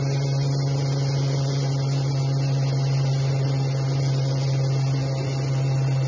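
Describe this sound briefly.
Blue Heron 120 pulse jet engine on a homemade kart, running at speed: a loud, steady drone on one unchanging low pitch with a stack of overtones, running really nice.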